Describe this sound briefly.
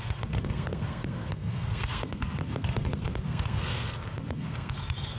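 Aerial fireworks bursting in rapid succession: many sharp bangs over a constant low rumble, with crackling sprays between them.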